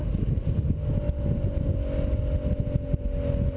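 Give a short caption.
2004 VW R32's 3.2-litre VR6 engine heard through a BlueFlame non-resonated cat-back exhaust.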